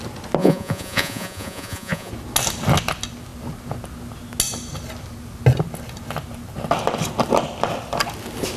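Metal mounting screws, washers and a metal filter bracket clinking and knocking as the bracket is held to the wall and a washered screw is started by hand: irregular small clicks and knocks.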